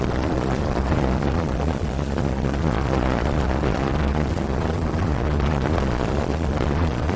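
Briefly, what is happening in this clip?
Steady wind rumble on the microphone from a motorcycle moving at highway speed, with the bike's running noise and road noise underneath.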